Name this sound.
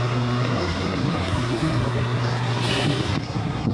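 truck engine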